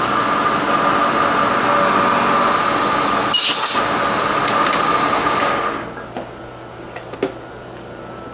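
Milling machine spindle running with a steady whine, then a short, loud hiss of compressed air from a blow gun about three and a half seconds in. The spindle shuts off around five and a half seconds in, leaving a few light clicks.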